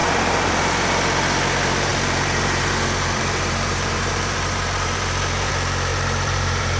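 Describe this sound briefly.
Diesel engine of a Miller Big Blue 402 P engine-driven welder-generator running steadily.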